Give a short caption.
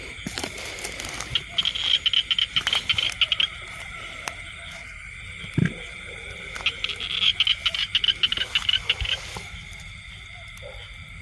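Night chorus of frogs and insects in flooded rice fields: a steady high drone.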